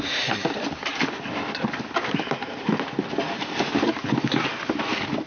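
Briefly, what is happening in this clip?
Cardboard box and packing being handled: rustling plastic wrap, foam and cardboard scraping, with irregular knocks and clatter as the foam and moulded end-cap insert is worked loose and lifted out.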